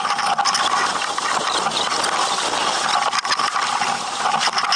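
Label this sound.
water and wind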